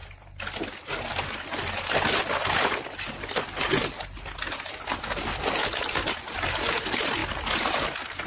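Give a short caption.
Plastic bag crinkling and rustling as it is handled and pressed around a wrapped part, with cardboard being shifted.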